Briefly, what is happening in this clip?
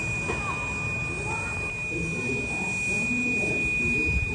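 1917 Baldwin narrow-gauge 4-6-0 steam locomotive, ET&WNC No. 12, standing at the station with a low steady rumble, with people's voices around it and a steady high-pitched whine throughout.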